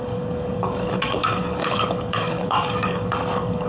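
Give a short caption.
Metal spoon clinking and scraping on a clear glass plate, scooping up the last pomegranate seeds in irregular sharp clicks, with a faint steady hum underneath.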